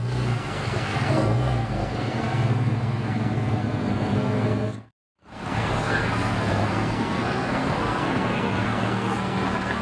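Audi R8's V10 engine running at low revs as the car rolls slowly along, a steady low engine note broken by a half-second dropout about halfway through.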